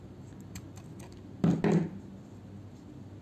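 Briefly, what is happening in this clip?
Scissors snipping through yarn.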